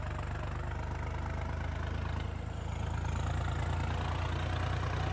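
Tractor's diesel engine idling steadily, a little louder from about two and a half seconds in.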